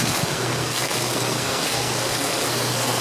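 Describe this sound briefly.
Footsteps through dry fallen leaves: a few soft rustles over a steady hiss.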